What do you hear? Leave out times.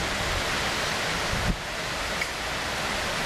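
Heavy rain pouring steadily, a dense hiss on leaves, cars and pavement, with a few deep low rumbles.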